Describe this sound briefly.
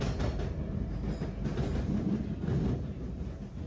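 Toronto subway T-1 train heard from inside the car as it pulls out of the station into the tunnel: a steady low rumble.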